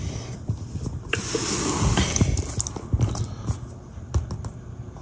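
Light handling noises: scattered small clicks and taps, with a short scraping rustle about a second in.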